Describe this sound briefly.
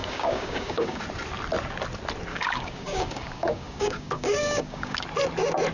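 Lake water sloshing and splashing against hands and the boat's side as a musky is held in the water for release, with many small splashes and drips.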